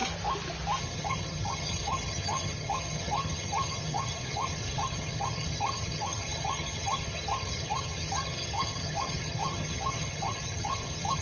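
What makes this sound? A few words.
animal call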